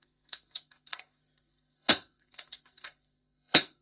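BSA R10 sub-12 ft-lb PCP air rifle firing two shots about a second and a half apart, moderated by its carbon fibre shroud with a silencer fitted on the end. A few light clicks come before each shot.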